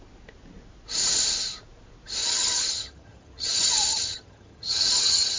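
A man's voice hissing a drawn-out 's' four times, each about two-thirds of a second long and a little over a second apart, starting about a second in. It is the soft S sound, spelled 'ps' as in 'psychology', sounded out for pronunciation practice.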